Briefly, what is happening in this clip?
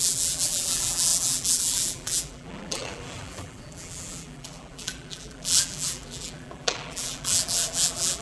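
A metal hydraulic pump part being hand-lapped on abrasive cloth over a flat steel plate.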